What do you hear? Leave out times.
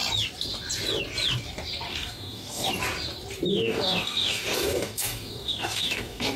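Chicks peeping: short, high chirps that fall in pitch, repeated over and over.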